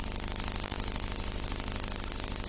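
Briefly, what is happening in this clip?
Dense crackling static fading out slowly and evenly.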